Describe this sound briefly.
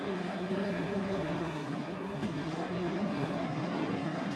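Interior of a Scania K280UB city bus under way: its rear-mounted Scania DC9 9-litre five-cylinder turbo diesel and ZF Ecomat automatic gearbox running with road noise, heard through the passenger cabin.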